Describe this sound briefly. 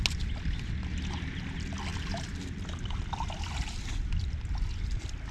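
Hands sloshing and groping in shallow muddy water among weeds, with small irregular splashes and drips over a steady low rumble.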